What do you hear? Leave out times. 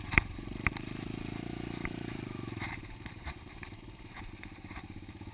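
Dirt bike engine being ridden on a rough track, revving up and easing off several times.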